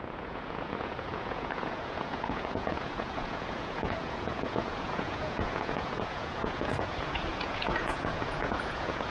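Rain falling: a steady hiss with many irregular sharp taps of drops landing close by.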